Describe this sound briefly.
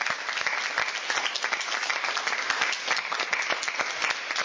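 Audience applauding.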